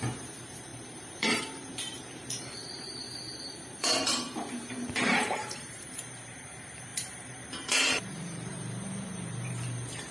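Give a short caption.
Stainless steel cooking pot and utensils clanking: about six sharp metal knocks, scattered and irregular.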